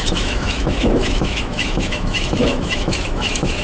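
Kitchen knife being sharpened on a whetstone: the steel blade is stroked back and forth across the stone in quick, even scraping strokes, about three or four a second.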